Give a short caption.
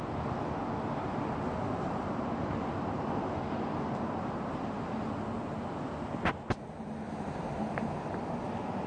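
Street traffic going by.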